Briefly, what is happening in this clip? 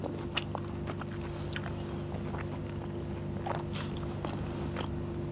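Close-miked chewing and wet mouth sounds of a person eating biryani rice and curry by hand.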